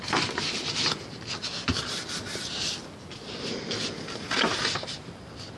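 Sheets of paper and cardstock being handled and laid down on a table: soft rustling and sliding, with a few brief crisp taps and crackles.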